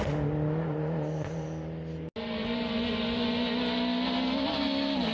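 Rally car's engine pulling hard as it passes on gravel and moves away, then after an abrupt cut a second rally car's engine, a Peugeot 208, approaching and growing louder, with a rise and drop in pitch near the end as it changes gear.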